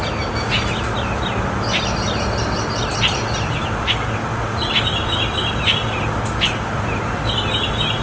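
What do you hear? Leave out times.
Several wild birds singing and chirping in short, repeated phrases, over a steady low background rumble.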